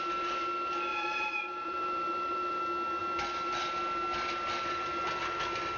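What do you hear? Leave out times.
ZSSK class 381 (Siemens Taurus) electric locomotive rolling slowly toward and past, with a steady high electrical whine and a lower hum.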